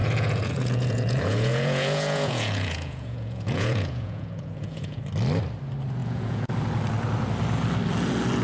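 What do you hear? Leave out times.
Mega mud trucks' big engines revving hard over and over.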